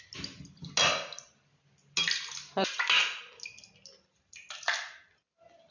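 A metal ladle knocking and scraping against a steel pot as it scoops lemon peel and liquid, with sloshing, in several separate bursts and short pauses between them.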